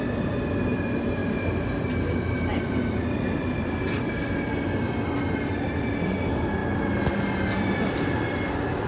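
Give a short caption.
Metro train heard from inside the passenger car.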